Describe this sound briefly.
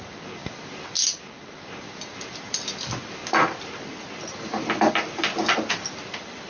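Metal handcuffs being fastened around a person's wrists: scattered clicks and chain jangles.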